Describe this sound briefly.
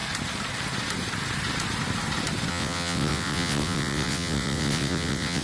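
Wind rumbling on the microphone during a bicycle ride, growing steadily louder, with faint ticks and rattles over it.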